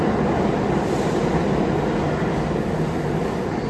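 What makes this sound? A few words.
subway train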